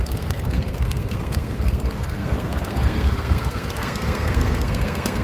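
Wind buffeting the phone's microphone and road rumble while riding along a street, with a few faint clicks.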